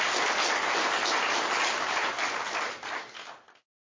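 Audience applauding, a dense patter of many hands clapping that thins out about three seconds in and then cuts off suddenly.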